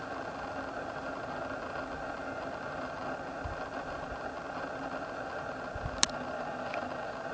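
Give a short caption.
Car engine idling steadily.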